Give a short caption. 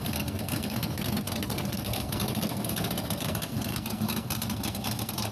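Drag-race Chevrolet Nova's engine running steadily with a rapid pulsing rumble at the starting line.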